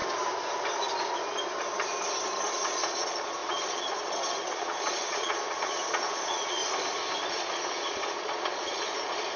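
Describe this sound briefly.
Walking dragline at work in a phosphate mine: a steady mechanical noise with a faint thin whine as the machine hauls its bucket on the drag ropes.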